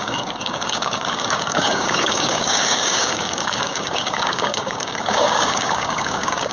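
Lake water splashing and trickling as swans feed at the surface, with scattered small clicks and splashes that swell twice, about two and a half and five seconds in.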